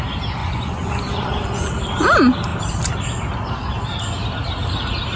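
Outdoor campground ambience: a steady low rumble of wind on the microphone with faint bird chirps. About two seconds in comes one short pitched vocal sound that rises and falls.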